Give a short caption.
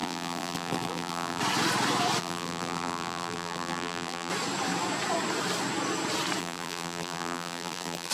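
Indistinct, unintelligible voices over a steady background hiss, with scattered small clicks and crackles.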